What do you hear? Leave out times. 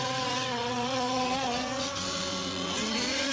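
Two-stroke petrol engines of several 1/5-scale RC cars running together, each revving up and down in its own pitch.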